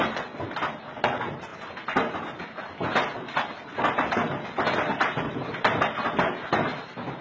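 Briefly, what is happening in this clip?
Large hailstones pelting down in a heavy hailstorm: a dense, irregular clatter of hard hits over a steady hiss of falling rain and ice.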